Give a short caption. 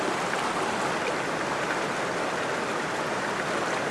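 Steady rush of a canyon trout river's flowing water.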